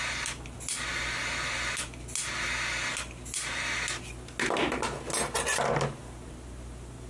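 A lighter is lit again and again, each time with a click and then about a second of steady flame hiss, melting the frayed ends of nylon 550 paracord. After that comes a quick run of clicks and clatter as tools are handled.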